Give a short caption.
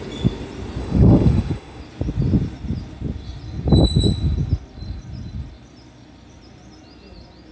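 JR Central 311 series electric train pulling into the station and braking to a stop. Its motor whine falls steadily in pitch as it slows, over a rising and falling rumble of wheels on rail. A run of knocks follows.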